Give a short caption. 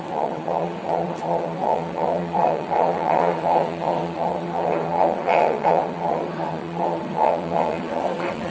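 Fetal Doppler monitor's loudspeaker playing an unborn baby's heartbeat: a fast, steady, even whooshing pulse over a steady electrical hum.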